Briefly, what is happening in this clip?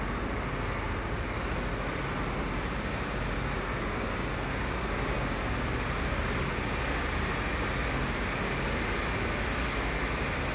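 Steady outdoor rushing noise of wind and distant city traffic during a tornado, even throughout with no single event standing out.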